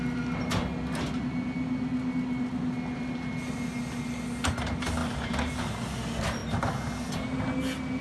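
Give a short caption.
Engine of a CNG rear-load garbage truck (MRU/Ez-Pack Goliath body) running. Its pitch dips.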